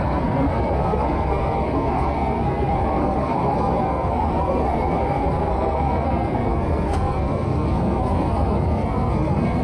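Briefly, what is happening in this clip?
London Underground 1972 Stock train running through a tunnel, heard from inside the carriage.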